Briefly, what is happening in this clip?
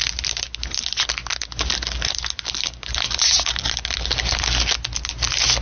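Foil trading-card booster pack being torn open and crinkled by hand.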